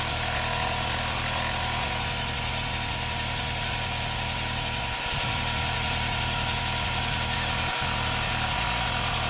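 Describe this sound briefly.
Metal lathe running steadily under automatic power feed, its tool taking a cleanup cut along the welded receiver of a Page-Lewis Model D .22 rifle. The sound is a continuous, even whirring hum, with the footage sped up fourfold.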